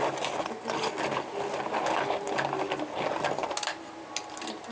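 Hair clippers being handled: irregular plastic clicks and rattles as a clip-on guard is fitted.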